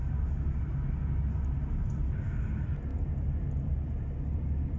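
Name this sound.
car interior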